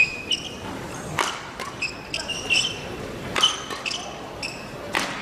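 Badminton rally: rackets striking the shuttlecock with sharp pops a second or so apart, and short high squeaks of players' shoes on the court floor between the hits.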